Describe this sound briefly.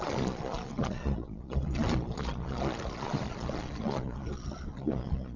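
Wind buffeting the microphone over water splashing and lapping against a small boat's hull, in uneven gusts.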